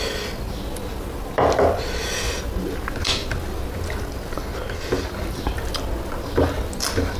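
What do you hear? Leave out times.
Eating rice and fish curry by hand: fingers squishing and mixing the rice on a plate, with a few sharp clicks against the plate and chewing between them.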